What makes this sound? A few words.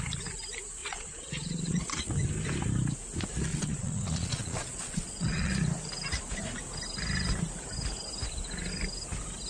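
lion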